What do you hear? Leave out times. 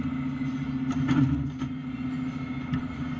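Tractor diesel engine running steadily as it pulls a forage harvester.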